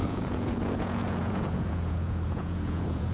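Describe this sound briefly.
Motorcycle engine running under heavy wind noise on the microphone while riding.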